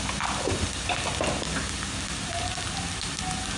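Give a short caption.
Quinoa and vegetables sizzling gently in a frying pan, with scattered small crackles and pops.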